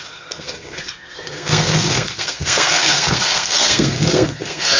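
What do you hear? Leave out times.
Packing knife slitting the packing tape on a cardboard box, with cardboard scraping and a plastic mailer bag crinkling as parcels are opened.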